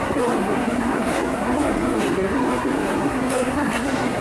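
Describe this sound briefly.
A metal spoon scraping and stirring flour through a mesh sieve, in short, irregular rasping strokes, over a steady low hum.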